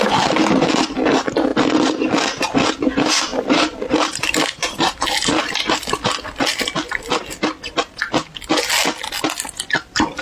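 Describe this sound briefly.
Biting into and chewing a frozen block of matcha shaved ice close to a clip-on microphone: a dense, irregular run of crisp crunches throughout.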